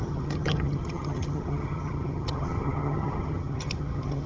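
Wind buffeting the microphone as a steady low rumble, with a few light clicks from a spinning rod and reel being handled.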